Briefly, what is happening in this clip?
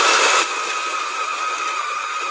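Food processor running loudly, chopping whole almonds with raisins, cacao powder and honey; the hard whole almonds are what make it so loud.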